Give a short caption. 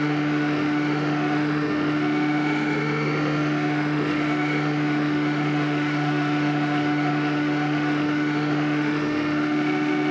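Vehicle engine held at a steady cruising speed: a constant drone whose pitch does not change.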